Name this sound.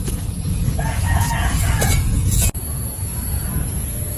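rooster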